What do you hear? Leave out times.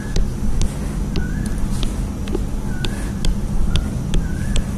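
A pen stylus tapping and sliding on a drawing surface as small circles are drawn one after another.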